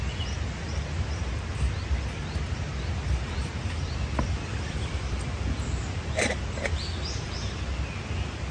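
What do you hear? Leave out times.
Outdoor ambience.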